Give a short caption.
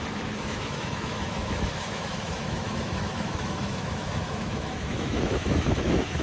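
The Briggs & Stratton 11-horsepower engine of a John Deere 111 riding mower running steadily while the mower drives over grass.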